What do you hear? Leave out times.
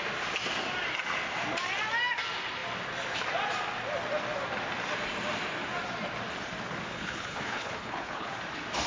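Ice hockey play in an indoor rink: skates scraping the ice and sticks and puck clacking, with indistinct spectator voices and shouts throughout.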